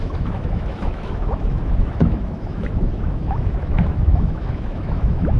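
Wind buffeting the microphone in a heavy low rumble, with water lapping and splashing against a kayak's hull in short irregular slaps.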